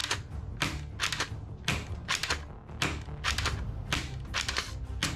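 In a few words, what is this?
toy gun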